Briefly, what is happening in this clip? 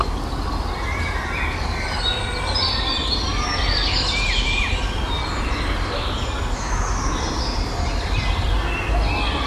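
Several woodland birds singing and calling at once, a mix of short chirps, whistled phrases and a brief fast trill, over a steady low rumble.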